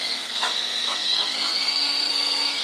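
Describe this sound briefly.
Small electric coaxial RC helicopter's motors whining and rotors spinning just below hover, the pitch rising and falling again and again as the rudder is wagged back and forth. A few faint clicks.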